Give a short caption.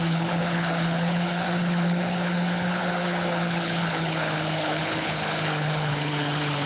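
Dodge Ram pickup's Cummins diesel held wide open at high revs under heavy load, pulling a sled.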